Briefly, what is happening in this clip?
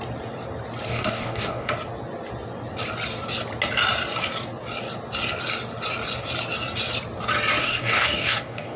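Slotted metal spoon stirring and scraping flour-and-water pan gravy in a stainless steel skillet: repeated irregular scraping strokes with a few sharp clinks of metal on the pan.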